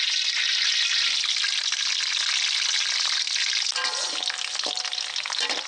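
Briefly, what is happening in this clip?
A few clinks and knocks of pans and utensils.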